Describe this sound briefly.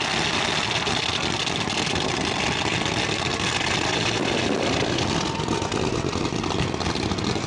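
Ground fireworks fountains spraying sparks with a steady, loud hiss.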